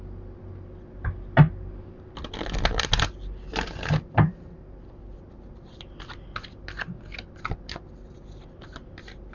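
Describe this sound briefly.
Oracle card deck being shuffled by hand.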